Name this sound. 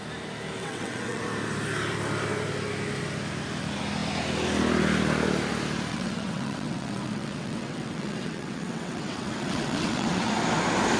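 engine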